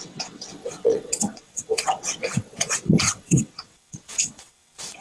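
Light, irregular clicking and tapping from computer input while painting, with a few louder low knocks about three seconds in and again just before the end.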